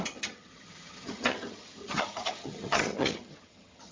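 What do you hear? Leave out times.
Wiener sausages and vegetables sizzling in a frying pan as they are stir-fried and tossed with a wooden utensil that knocks and scrapes against the pan now and then.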